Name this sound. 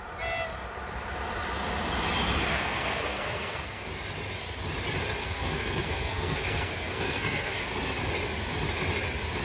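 passenger train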